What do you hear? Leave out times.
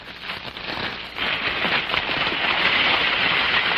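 Horse-drawn buggy rolling along a gravel dirt road.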